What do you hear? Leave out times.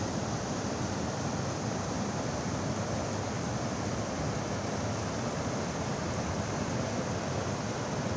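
Rapids of the Yon river: water rushing over and around boulders, a steady, even rush with no breaks.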